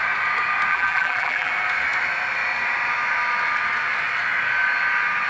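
HO scale model train running along the layout track: a steady whirring hiss of wheels and motor, with faint high tones that waver in and out.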